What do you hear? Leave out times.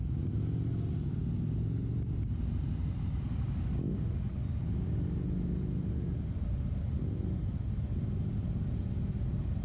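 A large group of motorcycles, mostly Harley-Davidson V-twin cruisers, running together close by with a steady, loud, deep rumble. Now and then one or more engines are revved, so the pitch rises and falls.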